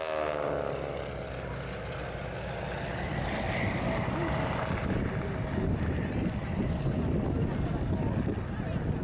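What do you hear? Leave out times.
Three vintage radial-engined propeller aircraft, a Beech Staggerwing, a Spartan Executive and a Travel Air Mystery Ship, flying past together with their engines droning steadily.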